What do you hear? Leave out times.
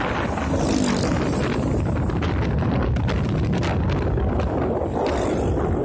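Loud wind buffeting on the microphone of a moving motorcycle, gusting unevenly, over the motorcycle's running engine and road noise.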